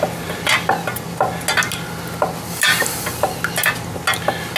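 Wooden spoon stirring red wine sauce in a stainless steel pot, knocking and scraping against the metal sides in irregular clicks, with a longer scrape about three seconds in. Butter is being stirred into the sauce to finish it.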